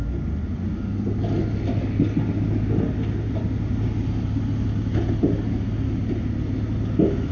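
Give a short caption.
Heavy diesel earthmoving machinery running, a steady engine drone with scattered clanks and knocks of metal and rock.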